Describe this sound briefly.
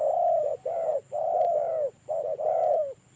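Spotted doves cooing.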